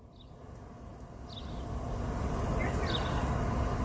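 Low rumble of a vehicle engine, near silent at first and growing steadily louder from about one and a half seconds in, with a few faint, short bird chirps over it.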